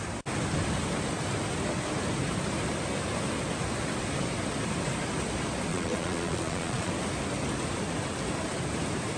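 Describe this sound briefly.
Heavy rain mixed with hail falling steadily, hailstones pelting the ground and the outdoor tables and chairs as a dense, even hiss.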